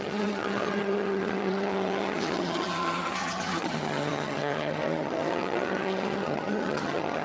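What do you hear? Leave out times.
Endurance race cars, prototypes and GT cars, running through a curve one after another. Their engines overlap without a break and keep rising and falling in pitch.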